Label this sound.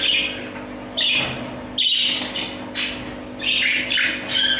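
budgerigar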